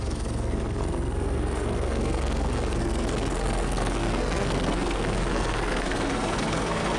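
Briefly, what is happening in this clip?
Helicopter hovering close overhead.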